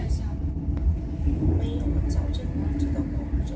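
Steady low rumble of a moving passenger train heard from inside the carriage, with indistinct voices of passengers talking underneath.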